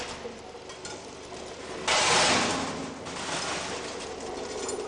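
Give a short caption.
Loose steel bolts clattering and sliding over the metal pans of a linear weigher as a batch is discharged and the pan refills, over a steady machine hum. There are several rushes of rattling.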